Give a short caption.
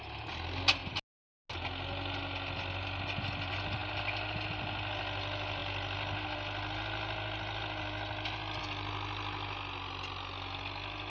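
Farm tractor's diesel engine running steadily under load while pulling a tillage implement through ploughed soil.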